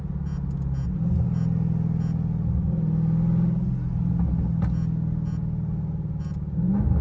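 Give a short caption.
Dodge Charger Scat Pack's 392 HEMI V8 with catless mid-pipes cruising, a steady deep exhaust drone heard from inside the cabin.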